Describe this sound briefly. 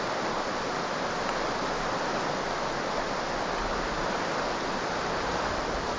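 Mountain stream rushing steadily.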